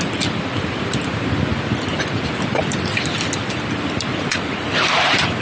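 Wood fire crackling in a folding metal fire pit: faint, irregular pops and snaps, with one sharp, loud pop near the end, followed by a rushing noise that rises in the last second.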